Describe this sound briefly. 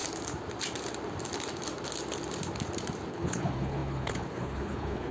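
Crinkling of a thin plastic wrapper and sharp clicks from a plastic lipstick tube being handled and opened.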